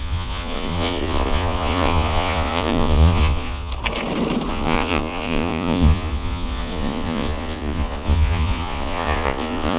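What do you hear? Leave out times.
Mountain bike riding down a dirt trail: continuous tyre and trail noise with irregular low thumps over bumps and wind rumbling on the microphone.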